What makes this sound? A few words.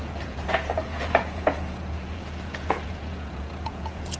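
water pouring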